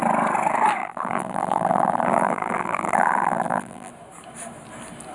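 Three-week-old English Bulldog puppies growling as they play-fight, a rough growl for nearly four seconds with a short break about a second in, then much quieter.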